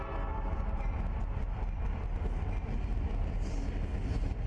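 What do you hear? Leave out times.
Diesel locomotive air horn blowing the grade-crossing signal: two long blasts, a short one and a final long one, a chord of several steady tones. After the horn stops, the locomotive's diesel engine rumbles low and its passenger cars pass close by.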